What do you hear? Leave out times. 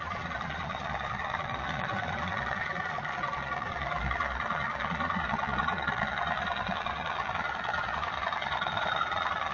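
OO gauge model trains running over a layout bridge: steady motor and wheel-on-track running noise.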